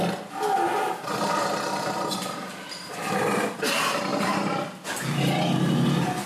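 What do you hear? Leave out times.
Tiger roaring angrily.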